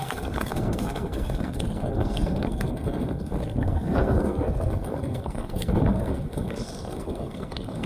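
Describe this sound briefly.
Pony galloping on turf, heard from a rider-worn action camera: wind buffeting the microphone over the hoofbeats.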